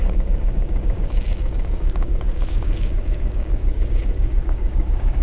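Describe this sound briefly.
Alfa Romeo 156 2.0 Twin Spark four-cylinder engine idling evenly on LPG, heard from inside the cabin. A few brief rustles come over it.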